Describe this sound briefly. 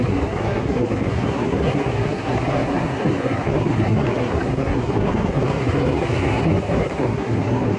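Sea surf washing onto a sandy beach, mixed with wind buffeting the microphone.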